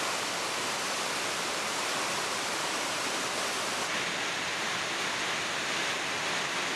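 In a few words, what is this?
stream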